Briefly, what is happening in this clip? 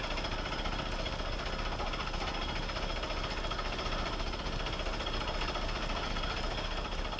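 Horizontal quarry rock drill on a feed rail, its percussive hammer drilling steadily into stone: a continuous rapid hammering rattle at an even level.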